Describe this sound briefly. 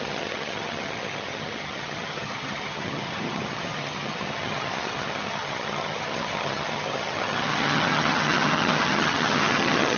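Heavy storm surf breaking and washing up the beach in a steady rushing roar, with a stiff wind.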